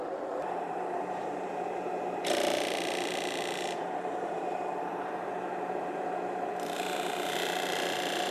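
Central Machinery 12-inch disc sander running with a steady hum, with the dust collector going. Twice a wooden cutting board's edge is pressed against the coarse-grit disc, giving a rasping sanding sound of about a second and a half, then about two seconds.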